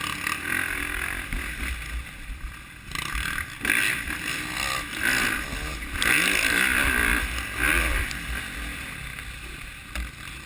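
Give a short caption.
Off-road dirt bike engine heard from the rider's onboard camera, revving up and falling back over and over with the throttle. A few sharp knocks come from the rough ground.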